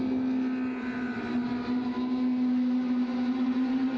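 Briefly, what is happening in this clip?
Small touring race cars running hard as a pack comes through a bend, several engines at high revs at once.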